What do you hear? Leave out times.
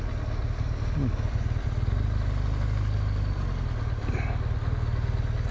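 BMW R1200GS boxer-twin motorcycle engine running on the move, a steady low rumble from the under-seat microphone.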